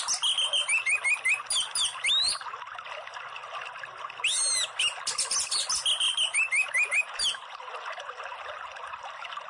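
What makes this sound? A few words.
thrush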